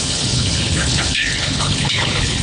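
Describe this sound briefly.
A metal spatula scraping and clanging in a wok in a long run of sharp strokes as fried koay teow is tossed and scooped out.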